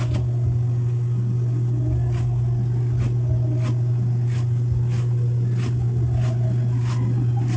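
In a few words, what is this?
simmering broth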